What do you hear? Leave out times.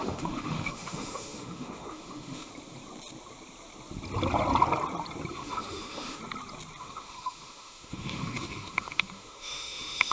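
Scuba diver breathing through a regulator underwater: a brief hiss on each inhale.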